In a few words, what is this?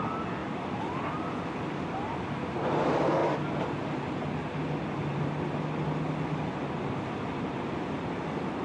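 fire engine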